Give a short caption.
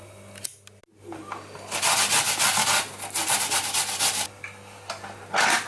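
Kitchen handling sounds: clicks and knocks as a clear plastic food cover is put over a bowl of meat. After a short break, rapid rasping strokes as fresh ginger is rubbed over a fine metal grater.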